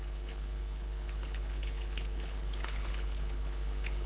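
Computer keyboard typing: scattered soft key clicks, thickest around the middle, over a steady low hum.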